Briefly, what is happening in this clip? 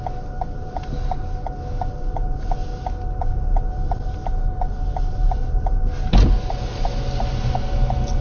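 2021 Toyota RAV4 Hybrid driving slowly up a snow-covered road, heard inside the cabin as a steady low rumble of tyres on snow.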